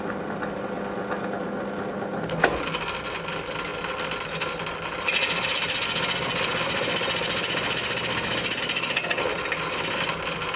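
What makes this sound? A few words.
lathe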